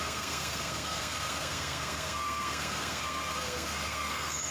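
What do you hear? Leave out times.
Hino bulk cement tanker truck's diesel engine running steadily as it manoeuvres.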